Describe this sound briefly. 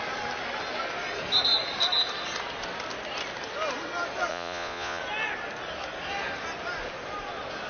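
Basketball arena crowd chattering and murmuring during a lull in play.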